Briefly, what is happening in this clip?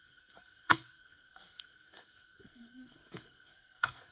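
Chopping with a blade: about twenty sharp strikes at irregular intervals.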